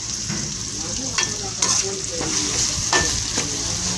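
Sliced onions and green chillies sizzling as they fry in an aluminium pan, stirred with a steel slotted skimmer that clinks against the pan a few times, loudest about three seconds in.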